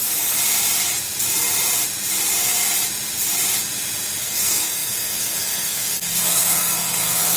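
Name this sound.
belt grinder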